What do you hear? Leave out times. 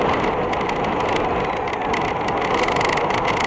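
Wind rushing over a bike-mounted camera's microphone and tyre noise on a concrete road while cycling, with scattered knocks and clicks.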